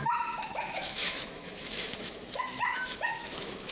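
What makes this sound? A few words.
dog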